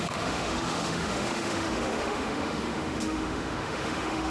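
Steady outdoor traffic hum with a low rumble and a faint held drone, plus two short clicks, one just after the start and one about three seconds in.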